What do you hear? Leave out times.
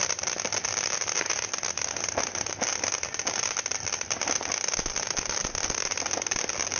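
Dragon Fireworks Fortune Fountain, a crackling ground fountain firework, burning with a steady hiss and dense, rapid crackling.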